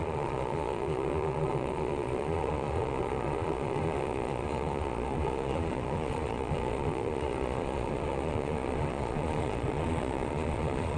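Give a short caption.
Freight train of electric locomotives and tank wagons rolling steadily past: a continuous rumble of wheels on rail, with a few steady whining tones most noticeable in the first part.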